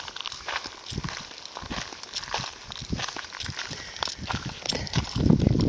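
Wind buffeting a phone microphone in gusts, with irregular crackling clicks; the low rumble swells again near the end.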